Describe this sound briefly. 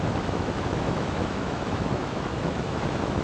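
Steady rush of wind over a motorcycle-mounted camera microphone on a BMW R 1200 GS Adventure ridden at about 90 to 110 km/h, with the bike's running noise mixed in.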